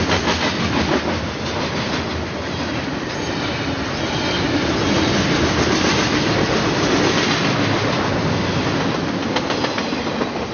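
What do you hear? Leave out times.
Double-stack container train passing close by, its well cars rolling past with a steady rumble and repeated clacks of wheels over rail joints.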